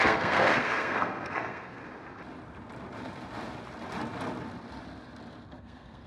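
Heavy rain and gusting wind of a severe thunderstorm, a rushing noise that is loudest in the first second or so, then eases to a lower rush that swells and fades.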